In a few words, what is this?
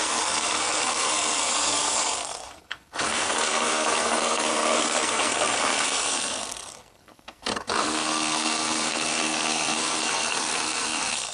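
electric ratchet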